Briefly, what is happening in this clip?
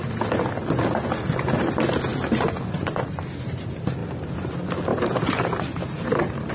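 Dry, set cement being broken and crumbled by hand: irregular crunches and snaps with grit and powder pattering down.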